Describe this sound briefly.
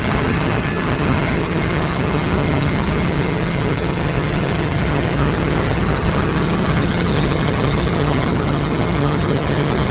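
Claas Lexion 430 combine harvester threshing rapeseed as it drives past close by: a steady, loud drone of engine and threshing machinery, with a low hum running under a wide mechanical rush.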